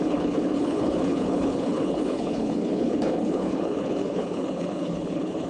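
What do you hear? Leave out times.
Razor Crazy Kart XL electric drift kart being driven, its motor whining as it runs.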